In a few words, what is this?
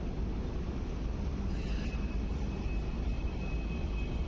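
light rail train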